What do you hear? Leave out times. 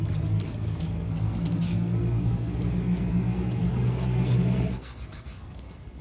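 An engine idling steadily, a low even hum, with faint clicks of a cat eating wet food from a plastic plate.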